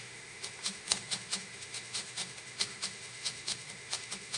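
Felting needles in a multi-needle holder stabbing repeatedly through wool into the work pad: a faint, irregular run of crisp pokes, several a second, starting about half a second in.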